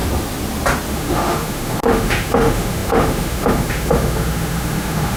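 Hands kneading a ball of bread dough on a floured wooden board, a soft knock with each push: one lighter knock about half a second in, then five in a row about two a second.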